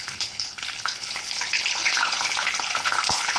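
Slit green chillies sizzling in hot oil as they deep-fry in a wire-mesh strainer, with many small crackling pops.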